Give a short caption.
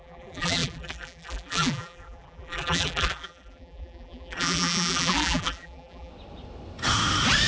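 FPV quadcopter's brushless motors and props on the ground after a crash, giving a string of short, sharp throttle blips.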